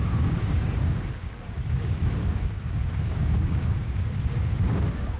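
Beehive Geyser erupting: a steady rush of its water and steam column jetting from the cone, mixed with heavy wind buffeting on the microphone.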